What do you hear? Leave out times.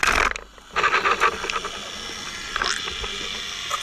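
Underwater sound from a camera on a carbon speargun.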